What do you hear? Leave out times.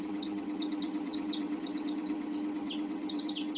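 Young chicks peeping: many short, high, downward-sliding peeps in quick runs throughout, over a steady low hum.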